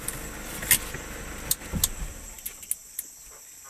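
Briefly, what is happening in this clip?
Vehicle cabin noise on a rough dirt track: a steady low engine and road rumble with knocks and rattles from the bumps.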